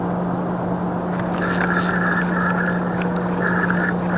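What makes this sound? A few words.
fishing reel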